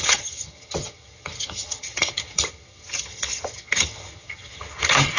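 Photocards being handled and slid into clear plastic binder sleeve pockets: soft, scattered crinkling and clicking of the plastic pages. A louder rustle comes about four and a half seconds in as a binder page is turned.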